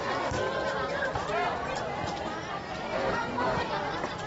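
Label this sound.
voices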